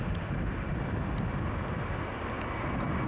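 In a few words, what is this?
diesel locomotive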